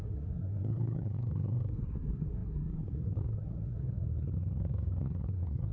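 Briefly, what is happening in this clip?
Yamaha MT-07's parallel-twin engine running at low speed in traffic, its pitch stepping up and down with throttle and gear changes.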